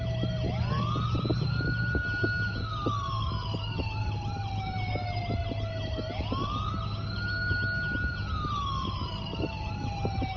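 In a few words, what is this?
siren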